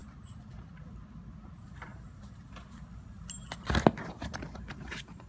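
A Yorkshire terrier's collar jingling and clicking as it runs up close with a tennis ball, in a cluster of sharp metallic clicks that is loudest about four seconds in, over a steady low hum.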